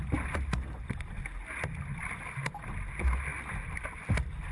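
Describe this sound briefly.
Water rushing along a racing C1 canoe and the splash of its paddle strokes, heard from a camera mounted on the canoe's deck, with a steady low rumble under many short knocks and splashes.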